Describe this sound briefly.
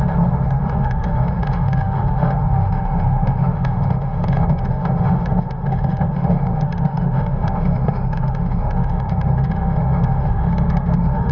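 1950 Dodge pickup truck's engine running steadily under load at racing speed, heard from a camera mounted on the outside of the truck.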